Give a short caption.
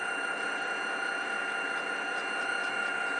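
Model train running: the steady whine of the locomotive motors and gearing over a continuous rattle of wheels on track, as model diesels pull coal hoppers.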